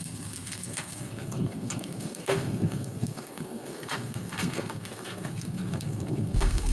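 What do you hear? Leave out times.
Wood fire of dry brushwood twigs crackling in a brick dome oven: irregular sharp snaps and pops over the low rush of the flames.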